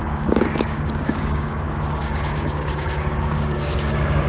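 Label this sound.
engine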